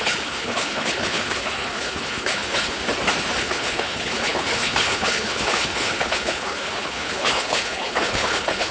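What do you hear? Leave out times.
Moving train heard from inside a carriage: a steady rumble of wheels on the track with a running clickety-clack of clicks over the rail joints.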